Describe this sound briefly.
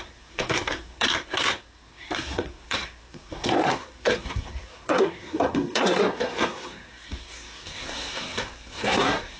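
Plastic makeup tubes, lipsticks and a powder compact clicking and clacking as they are set down and shuffled in hard white plastic drawer bins, a run of irregular light knocks. It follows a stretch of softer rubbing as a bin is wiped out.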